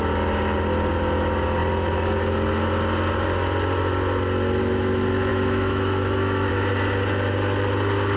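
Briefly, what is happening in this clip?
Race car engine running hard through a race.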